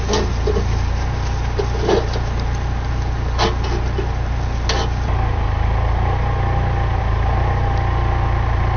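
Shashlik grilling over charcoal in a mangal, with a few scattered crackles and pops in the first half, over a steady low hum.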